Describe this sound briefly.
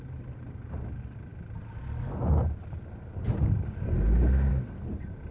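2024 Toyota Tacoma TRD Off-Road pickup's engine running at low speed, its pitch rising and falling as it revs over a dirt trail, with several bursts of tyres crunching over loose dirt and stones.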